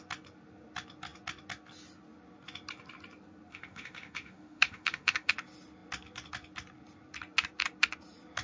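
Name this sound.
mechanical keyboard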